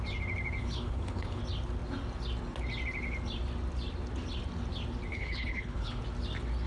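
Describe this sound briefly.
Small birds chirping all through.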